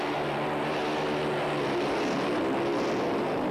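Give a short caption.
Several speedway motorcycles racing together on a cinder track. Their single-cylinder engines blend into one steady drone whose pitch wavers as the throttles open and close.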